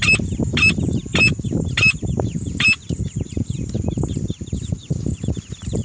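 Female francolin (teetar) calling: a run of about five sharp, clipped notes roughly every 0.6 s that stops about 3 s in. Faint quick down-slurred chirps and a low rumble continue underneath.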